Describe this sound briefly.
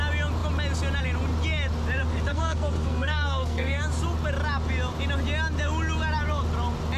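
Steady low drone of a small plane's engine and propeller, heard inside the cabin in flight, with a man's voice over it throughout.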